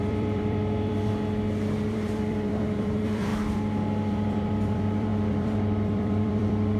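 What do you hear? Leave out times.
Steady low electrical mains hum, with a few faint clicks scattered through.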